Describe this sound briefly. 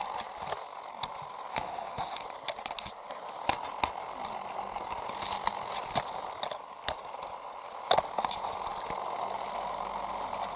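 Handling noise of a webcam being moved about against plastic Hot Wheels track pieces: many sharp clicks and knocks over a steady hiss.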